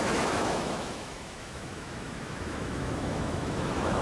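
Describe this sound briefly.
Sea waves breaking on a beach and washing back.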